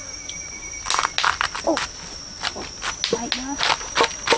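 Irregular sharp knocks or clicks, about two a second from a little over half a second in, with a few brief voice sounds and a steady high thin whine behind.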